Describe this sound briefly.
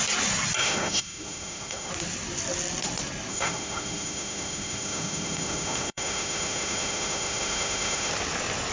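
Chicken in a thick sauce sizzling in a wok as it is stirred.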